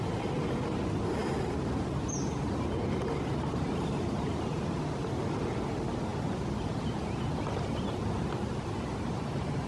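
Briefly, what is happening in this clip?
Steady low outdoor rumble of wind on the microphone, with four brief high chirps spread through it.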